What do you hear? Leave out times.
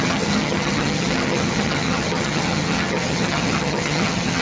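Automatic envelope-making machine running at speed: a steady, fast mechanical clatter from its rollers, cams and linkages over a steady hum.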